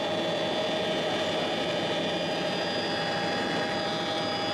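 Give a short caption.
Helicopter in flight heard from inside its cabin: a loud, steady mix of engine and rotor noise with a high whine of several steady tones over it.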